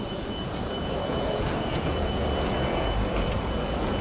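Background din of a large terminal hall: a steady low rumble with a thin high tone held through most of it and a few light clicks.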